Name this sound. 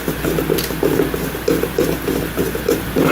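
carburetor parts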